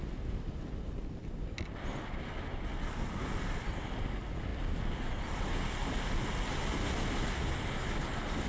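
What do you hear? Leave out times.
Airflow buffeting an action camera's microphone in flight under a tandem paraglider.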